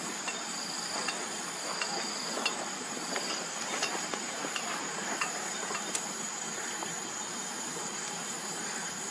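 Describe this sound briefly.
Wood campfire crackling and hissing, with sharp pops scattered through, over a steady high chirring of night insects.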